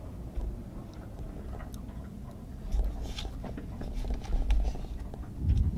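Muffled handling noise from a camera held up close: uneven low rumbling bumps with soft rustles and scattered faint clicks.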